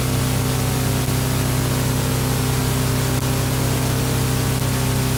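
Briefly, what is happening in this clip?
Steady hiss with a low electrical hum and a few faint ticks: the background noise of an old analogue recording with no programme sound.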